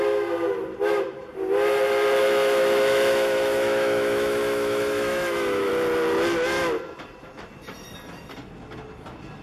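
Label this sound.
steam train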